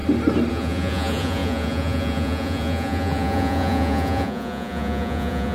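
A heavy engine idling steadily with a low drone. Its sound changes abruptly about four seconds in, and there is a brief clatter under half a second in.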